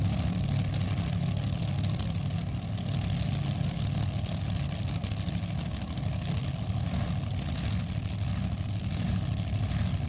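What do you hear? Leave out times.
Dragster engines idling steadily at the starting line.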